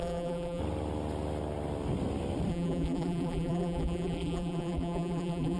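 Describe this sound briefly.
Paramotor engine and propeller running steadily in flight, heard from right at the pilot's harness, its pitch wavering up and down a few times as the power shifts.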